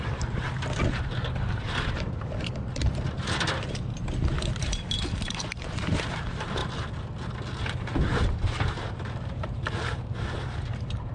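Irregular knocks, snaps and scraping of wood and branches during tree-climbing work, over a steady low hum.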